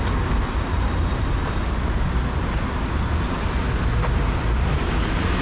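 Steady city street traffic noise from cars on the road, with a low rumble throughout. A thin high-pitched whine runs through the first part and stops about three and a half seconds in.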